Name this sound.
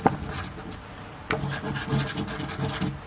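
scratchcard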